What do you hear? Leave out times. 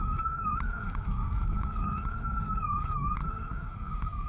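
Wind buffeting a GoPro mounted on a kitesurfing kite's strut in flight: a steady low rumble with a thin, wavering whistle that rises and falls in pitch and comes and goes.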